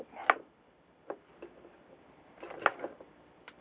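Sharp metal clicks and taps from a radio tuning capacitor being worked loose from an old circuit board by bending its thick metal tabs. The loudest click comes about half a second in, with a cluster of them near three seconds.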